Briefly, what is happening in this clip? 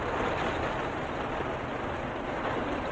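Heavy rain pelting a camper van's windscreen and body, heard from inside the cab as a dense, even hiss over a low rumble from the vehicle.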